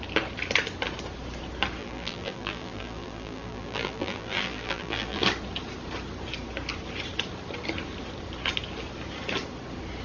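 Light handling noise of ribbon bows and their twist ties being pulled off a cardboard backing card. Faint crinkles and small clicks are scattered throughout.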